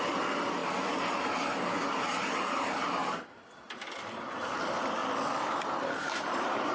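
Gas blowtorch flame running steadily while it heats a copper cauldron for hand tinning. It drops away sharply a little over three seconds in, then builds back to full strength, with a few sharp ticks later on.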